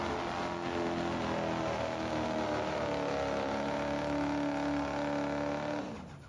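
Diesel pickup truck engine running hard under heavy load as it pulls a weight sled. About six seconds in, the engine note falls and dies away as the throttle comes off at the end of the pull.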